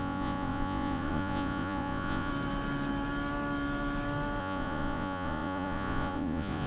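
Honda Civic Type-R rally car's four-cylinder engine heard from inside the cabin, held at high revs under full throttle and slowly climbing in pitch, then dropping away sharply near the end. Faint sharp ticks of gravel hitting the car run through it.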